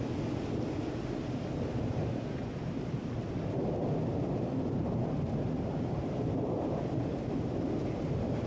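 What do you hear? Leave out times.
Thunder rolling almost without pause over steady rain, the rumble swelling several times.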